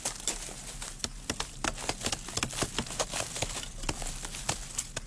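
A tool striking and chipping into a hard earthen termite mound: a rapid, irregular series of sharp knocks, several a second.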